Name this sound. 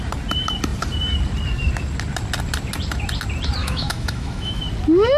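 eggshell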